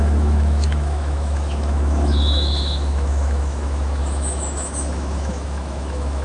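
A steady low hum, with a small songbird's brief high notes over it: one short note about two seconds in and a higher twitter about four seconds in.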